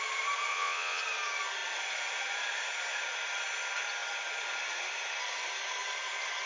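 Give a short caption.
Steady machine whir from the SLJ900/32 bridge erecting machine as it slowly extends forward, with a whine that wavers gently up and down in pitch.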